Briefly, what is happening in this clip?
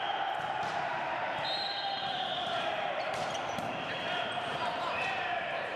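Indoor volleyball game in a gymnasium: the ball being hit and thumping, over a constant echoing din of players' and onlookers' voices, with short high-pitched squeaks.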